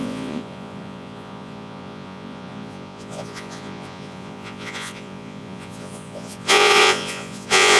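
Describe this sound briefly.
Drill press motor spinning a homemade sanding drum.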